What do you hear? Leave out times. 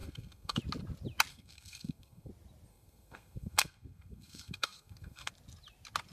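A pump BB gun being handled.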